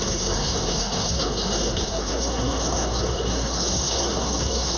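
Shower running: a steady hiss of water spraying down.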